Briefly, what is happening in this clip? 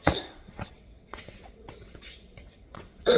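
Movement sounds of a boy on a tile floor.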